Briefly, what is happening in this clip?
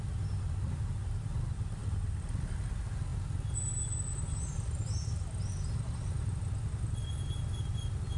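Adventure motorcycle engine idling with a steady low rumble.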